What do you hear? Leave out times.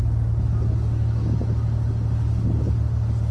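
Steady low drone of a ship's engines heard from on deck, with faint scattered voices over it.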